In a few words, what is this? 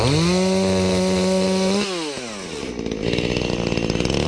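chainsaw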